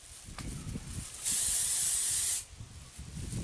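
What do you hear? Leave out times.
Aerosol can of Citadel spray primer hissing in two short bursts.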